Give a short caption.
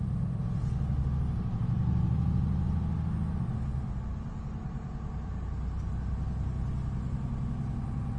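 Inside a Solaris Urbino 18 articulated city bus as it drives.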